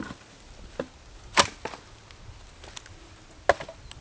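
A long bush blade chopping into a dead fallen log. Two sharp chops about two seconds apart, the first the loudest, with a few lighter knocks between.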